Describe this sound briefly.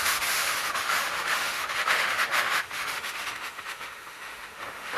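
Motorbike riding along a road, with wind rushing and buffeting over the microphone in gusts that rise and fall.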